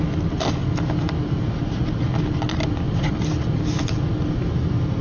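Soft clicks and rustles of trading cards being handled, with a slick card slid into a plastic sleeve; the sharpest click comes about four seconds in. A steady low hum runs underneath.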